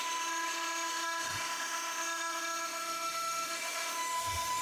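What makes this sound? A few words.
CNC mill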